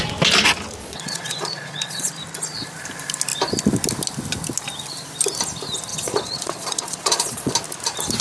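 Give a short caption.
Lid lifted off a Weber kettle barbecue and beef ribs laid on its metal cooking grate: scattered knocks and clinks of metal.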